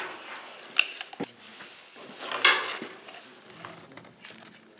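Handling clatter of a Bauer electric dual-action polisher being taken apart: a few sharp clicks and knocks of metal and plastic parts, and a short scraping rattle about two and a half seconds in, as the spindle and counterweight are turned by hand.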